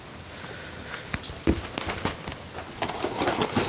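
Handling noise on a table: a few light clicks and knocks, one sharper knock a little under two seconds in, then soft rustling and shuffling near the end as the calendar box and phone are moved about.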